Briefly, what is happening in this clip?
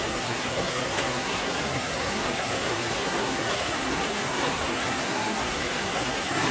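Steady rushing of a fast river in flood.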